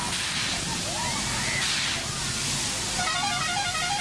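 Fairground ride running: a steady loud rush and rumble of machinery with faint shouting voices over it, and a brief run of quick repeated tones near the end.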